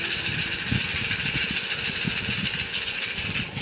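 Cowrie shells shaken vigorously between cupped hands: a dense, continuous rattle that stops near the end as the shells are cast onto the table.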